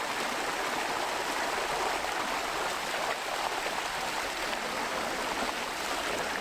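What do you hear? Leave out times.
Mountain stream running and splashing over rocks at a small waterfall, a steady rush of water.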